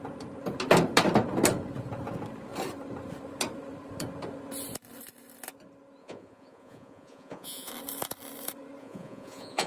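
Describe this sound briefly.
Wire-feed (MIG-type) welder laying tack welds on steel bar.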